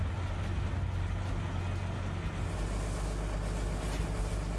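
Fire engine running steadily at the scene, a low drone, with a steady hiss over it that grows stronger in the second half.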